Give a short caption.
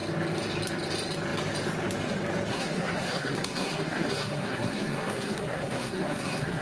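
Two-roll rubber mill running with steady mechanical noise from its gear-driven steel rolls as a silicone rubber sheet passes through the nip, with frequent irregular clicks and clatter over the noise.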